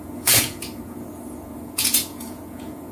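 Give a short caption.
Sharp snips of pliers-type wire cutters cutting and stripping electrical wire.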